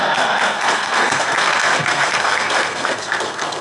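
Audience applauding: a dense patter of many hands clapping that starts abruptly and thins out near the end.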